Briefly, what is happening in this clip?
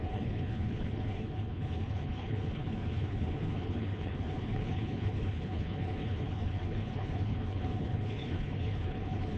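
Gleaner S97 combine running steadily while it unloads corn through its auger into a grain cart.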